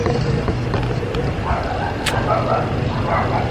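A camera being handled and repositioned: a few light clicks and knocks over low background noise.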